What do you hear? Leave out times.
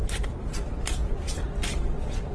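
A deck of tarot cards being shuffled by hand: an irregular run of sharp card snaps and clicks.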